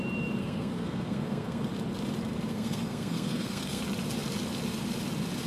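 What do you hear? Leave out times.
Kubota SVL90 compact track loader running a SSECO forestry mulcher through brush: a steady diesel drone with the mulching head chewing.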